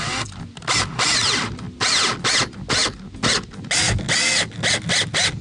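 Cordless drill driving 3/4 inch wood screws into plywood, run in a long series of short trigger bursts with the motor's whine rising and falling in pitch.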